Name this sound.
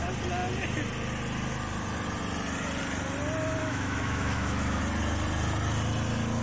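van engine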